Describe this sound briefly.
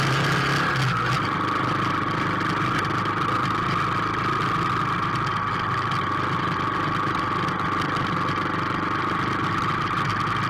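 Motorcycle engine running as the bike rides along rough village streets, loud with road and wind noise.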